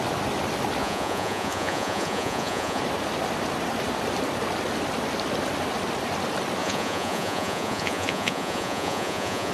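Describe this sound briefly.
Steady rushing of stream water.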